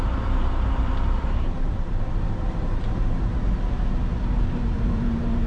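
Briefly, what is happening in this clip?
MaxxForce DT inline-six turbodiesel of a school bus running steadily, its drone shifting in pitch several times as the revs change.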